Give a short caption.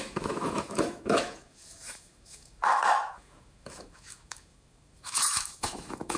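Small plastic jars of glitter and sequins handled and shaken out over slime: irregular rustling, rattling bursts with sharp clicks between them.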